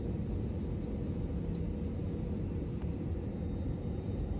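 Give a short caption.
Airbus A320 cabin noise on approach with the landing gear down: a steady low rumble of engines and rushing air, with a steady hum through it.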